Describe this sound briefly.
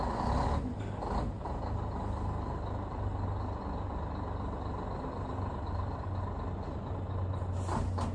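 Scania 113's 11-litre straight-six diesel running at low revs as the truck reverses slowly.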